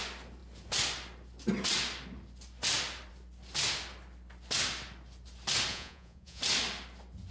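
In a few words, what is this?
palm fronds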